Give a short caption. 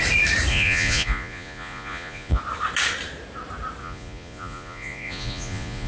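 Small songbirds chirping and calling in woodland, short bright notes scattered throughout, with a few sharp clicks and a low background rustle that changes abruptly several times.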